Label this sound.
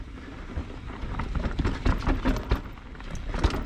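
mountain bike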